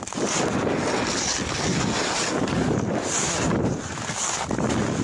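Wind buffeting the microphone of a skier moving downhill, with skis hissing and scraping over the snow in recurring bursts.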